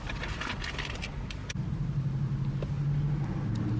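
Camaro ZL1's supercharged V8 idling with a steady low hum. There are a few sharp clicks and light knocks in the first couple of seconds as the camera is handled.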